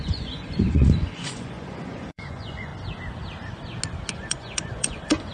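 Small birds chirping throughout. About three and a half seconds in, a quick run of sharp taps, about four a second and growing louder: a hammer driving the stakes that anchor a metal bird bath's base into the ground.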